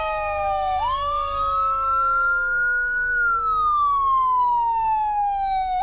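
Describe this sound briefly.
Fire apparatus sirens wailing.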